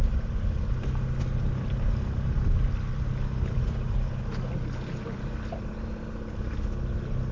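Boat motor running steadily with a low, even hum.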